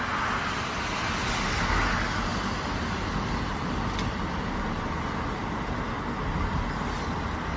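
Steady rush of wind and road noise at the open window of a car moving at speed, with a low rumble of wind buffeting.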